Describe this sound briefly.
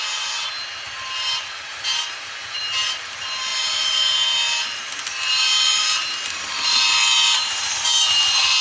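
Sound decoder in an HO-scale Bachmann ACS-64 electric locomotive model sounding its horn through its small onboard speaker.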